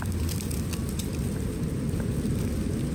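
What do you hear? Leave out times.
Open cooking fire burning, with scattered sharp crackles and pops over a low steady rumble.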